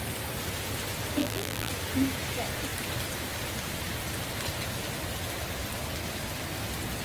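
Hail falling steadily: an even hiss of small hailstones striking the street, lawns and shrubs.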